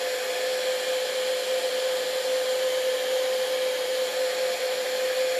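Heat gun blowing steadily, a rushing airflow with a constant hum, shrinking heat-shrink tubing over a soldered wire connector.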